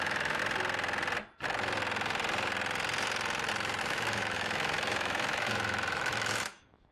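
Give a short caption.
Impact wrench hammering on a puller's forcing screw to press a power steering pump pulley off its shaft: a rapid rattling in a couple of short bursts.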